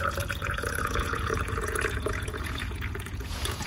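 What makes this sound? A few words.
pouring liquid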